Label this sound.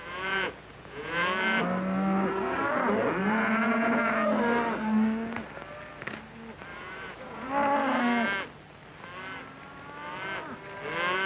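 cattle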